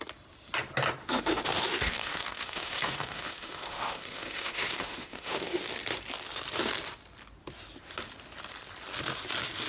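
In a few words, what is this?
plastic wrap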